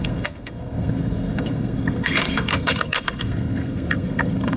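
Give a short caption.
A single rifle shot, sharp and loud.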